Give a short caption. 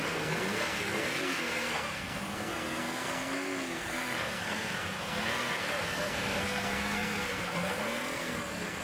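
Nissan R32 Skyline's inline-six engine running with rice and soy sauce poured into its oil.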